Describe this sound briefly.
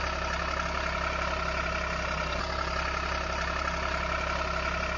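Truck engine idling steadily.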